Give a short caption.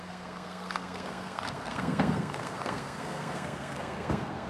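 A pickup truck driving past on the road.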